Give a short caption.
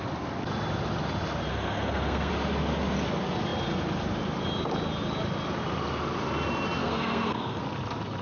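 Steady roadside traffic noise.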